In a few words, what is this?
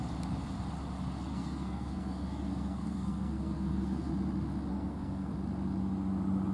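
vehicle engine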